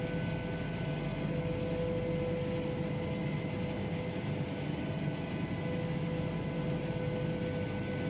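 Horizontal CNC machining centre milling an aluminium block: a steady machine hum with a steady high tone from the spindle and cut, the tone fading and returning a couple of times.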